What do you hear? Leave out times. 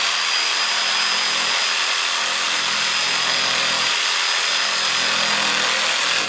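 Electric jigsaw cutting a thin wooden knife-handle scale, running steadily with a high motor whine and several short breaks.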